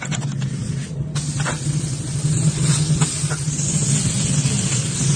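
Beef burger patty sizzling on a hot steel flat-top griddle, a steady hiss that grows louder about a second in.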